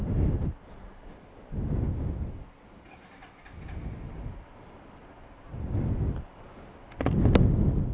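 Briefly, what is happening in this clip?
Breathing into a helmet-mounted microphone.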